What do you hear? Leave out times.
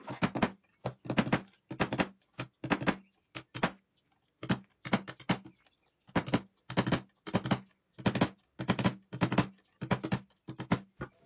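Small hammer tapping, one tooth after another, along the teeth of a century-old hand saw, setting them.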